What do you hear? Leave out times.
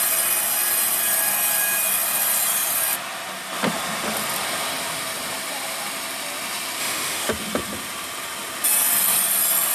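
Large band sawmill running steadily.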